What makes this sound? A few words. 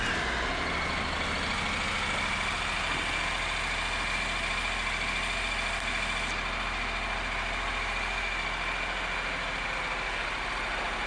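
motorcycle engine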